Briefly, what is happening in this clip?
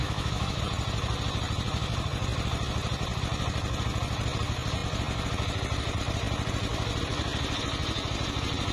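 Engine of a homemade circular sawmill running steadily.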